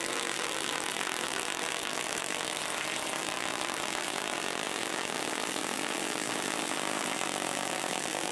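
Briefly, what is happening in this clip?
High-voltage DC arc from a homemade 20-stage Cockcroft-Walton multiplier, jumping continuously from its top terminal to a grounded electrode: a loud, steady crackling buzz with a hum through it.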